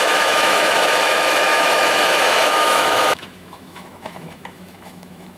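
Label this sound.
hair dryer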